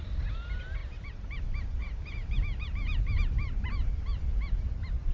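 Mixed flock of white-faced and black-bellied whistling ducks calling: many short, arched whistles in quick overlapping series. They start about half a second in, are thickest in the middle and thin out near the end.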